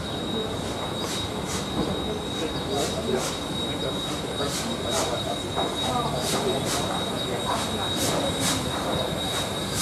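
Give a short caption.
NZR Ja-class steam locomotive 1271 drifting slowly in with its train.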